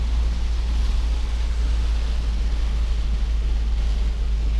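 Steady low rumble and hiss heard from inside a car's cabin while it drives on a rain-soaked road.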